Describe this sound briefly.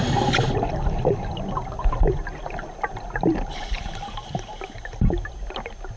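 A scuba diver breathes through a regulator underwater.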